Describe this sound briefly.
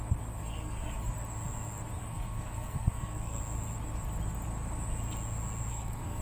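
Insects chirring in a steady, high-pitched drone that swells and fades slightly, over a low outdoor rumble from wind on the microphone.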